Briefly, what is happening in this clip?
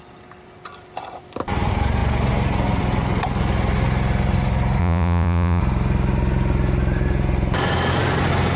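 Car engine running at low speed close to the ground as the tyre rolls over objects.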